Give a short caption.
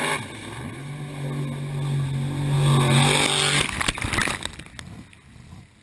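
Formula off-road jeep's engine running hard as it skims across the water, growing steadily louder as it approaches.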